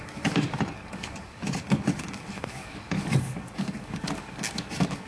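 Plastic wiper cowl cover being handled and pressed back into place, giving scattered light plastic clicks and knocks, a few of them sharper.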